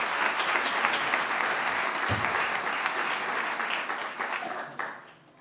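Applause: many people clapping in a dense, steady patter that dies away about five seconds in.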